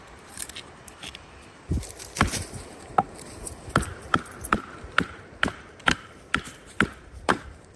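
Splitting kindling by batoning: a wooden baton knocking sharply on the spine of a fixed-blade knife driven into firewood, about a dozen strikes at roughly two a second.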